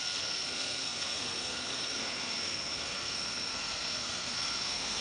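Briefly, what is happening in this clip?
Twin Pratt & Whitney PT6A turboprops of a Piper PA-31T Cheyenne II running as it taxis: a steady high turbine whine over propeller noise.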